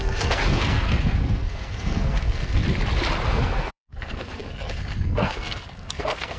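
Wind blowing on the microphone over waves washing at the shore, with scattered clicks and knocks; the sound drops out for an instant about three and a half seconds in.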